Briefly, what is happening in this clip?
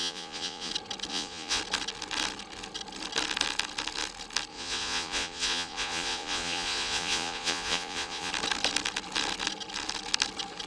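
Bicycle riding over a bumpy dirt forest track, heard through a bike-mounted camera: steady rumbling tyre noise and constant small rattles and jolts of the bike and camera mount.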